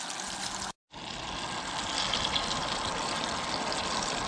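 Breaded fish frying in hot oil in a cast iron skillet: a steady sizzle with fine crackling. The sound cuts out for a split second about a second in, then carries on.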